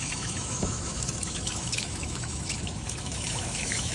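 Water running from a hose onto a fish-cleaning table as a fish is rinsed: a steady trickling splash, with a few faint clicks.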